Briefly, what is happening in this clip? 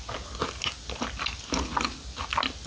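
Chewing and crunching of a club sandwich: soft white bread around crisp lettuce, apple, tomato, ham and ricotta.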